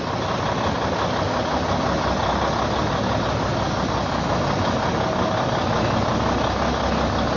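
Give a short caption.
Cummins N14 Plus 14-litre inline-six turbo diesel in a semi tractor, idling steadily.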